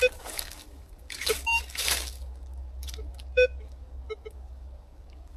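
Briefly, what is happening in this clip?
Footsteps crunching through dry fallen leaves, with a metal detector giving scattered short low beeps as its coil sweeps over iron junk in the ground.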